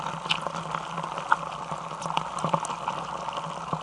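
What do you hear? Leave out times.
Block of ice melting in water, heard through contact microphones frozen inside it: a dense, steady crackle of tiny clicks and pops, with a few louder pops scattered through.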